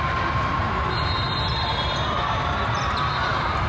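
Steady din of a volleyball hall: balls being hit and bouncing on the court floor, over a wash of many distant voices.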